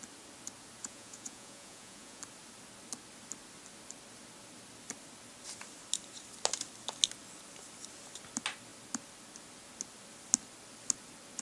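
Light, irregular clicks of fingers typing and tapping on an iPhone 4S touchscreen, faint over a steady hiss, with a denser run of clicks about halfway through.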